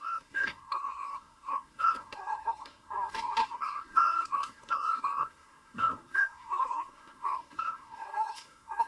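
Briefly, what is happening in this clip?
A whistled tune of short stepping notes.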